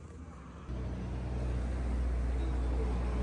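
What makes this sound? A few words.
vehicle engine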